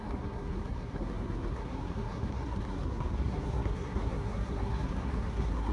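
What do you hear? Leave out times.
Heavy diesel earthmoving machinery running.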